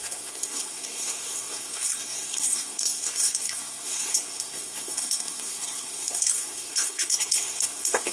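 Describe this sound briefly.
Chopsticks clicking and scraping against plates and bowls while eating.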